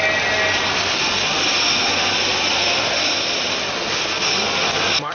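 Lamb sizzling on a dome-shaped Genghis Khan grill: a loud, steady hiss that cuts off abruptly about five seconds in.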